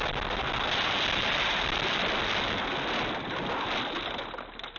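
Loud, steady rushing noise of wind and road roar on a car dashcam's microphone while the car runs off the road and rolls over into dry grass; no single impact stands out.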